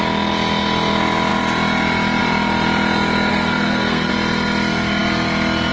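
Air compressor running steadily, its pump building tank pressure toward about 90 PSI.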